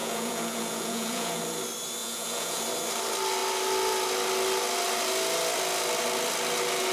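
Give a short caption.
Cordless drill running a 1 1/4-inch step drill bit through the smoker's steel wall, widening a pilot hole.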